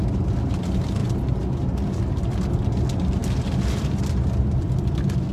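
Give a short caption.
Road and engine noise inside a moving car's cabin: a steady low rumble, with faint short taps scattered through it.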